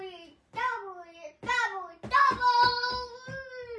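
A young child's high voice singing a few short sliding phrases, then holding one long steady note through the second half.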